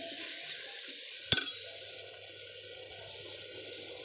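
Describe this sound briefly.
Onion-tomato masala sizzling in ghee in a cooking pot, a steady frying hiss.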